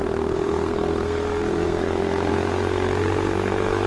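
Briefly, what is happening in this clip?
Suzuki Satria FU's single-cylinder engine running steadily under way.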